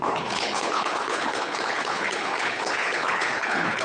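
Audience applauding, many hands clapping at once, starting about a quarter of a second in and dying away near the end.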